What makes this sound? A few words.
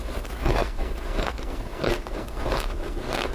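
ice chewing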